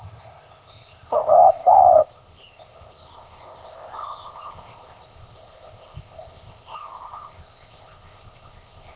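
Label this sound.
dove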